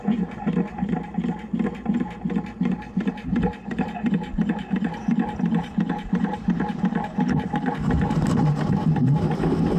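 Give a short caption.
Small low-temperature Stirling engine running: its flywheel, crank and displacer linkage make a steady, rapid mechanical clatter with a held hum.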